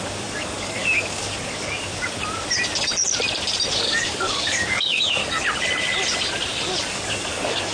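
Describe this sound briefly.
Several birds calling over the water.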